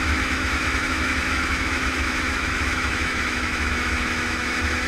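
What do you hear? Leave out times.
Motorcycle engine under way, its note rising and falling with the throttle.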